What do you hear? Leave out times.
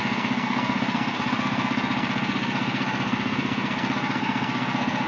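Small gasoline engine of a portable bandsaw sawmill running steadily with an even, unchanging beat.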